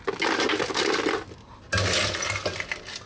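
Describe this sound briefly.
Ice cubes and salt poured in repeated scoops into a plastic ice cream maker bucket, layering around the canister: about a dozen bursts of clattering and rattling, played back sped up.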